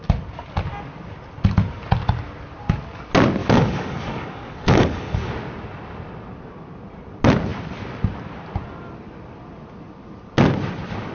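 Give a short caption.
Aerial firework shells bursting: about ten sharp booms at uneven intervals, each trailing off in a short echo, with smaller pops between them.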